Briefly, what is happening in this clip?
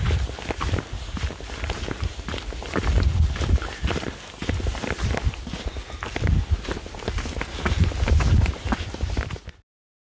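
A hiker walking a trail of wet dead leaves, boots crunching and scuffing with each step, with uneven low thumps and rumbles on the microphone.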